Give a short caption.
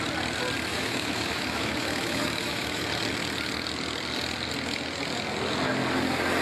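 Racing kart engines at full race pace, several overlapping, their pitch rising and falling as the karts accelerate out of corners and lift off into them.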